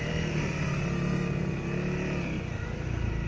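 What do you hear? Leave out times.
Honda CRF250L's single-cylinder four-stroke engine running while the bike is ridden, its pitch rising and falling with the throttle.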